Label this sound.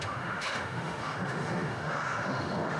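bird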